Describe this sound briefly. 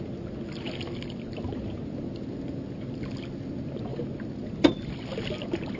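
Water lapping against a small fishing boat, with a few knocks on the boat.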